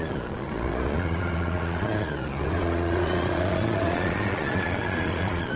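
Caterpillar 990 wheel loader's diesel engine running under load, its note rising and falling as it dumps its bucket and moves off, with a whine riding over the engine hum.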